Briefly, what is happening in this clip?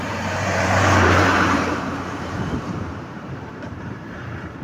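Motorcycle riding along a road: its engine running steadily under road and wind noise.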